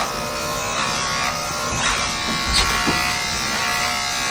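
Small handheld electric pet hair trimmer buzzing steadily as it is run through a puppy's fur.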